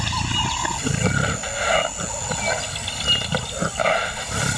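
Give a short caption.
Lioness roaring, a call to her pride.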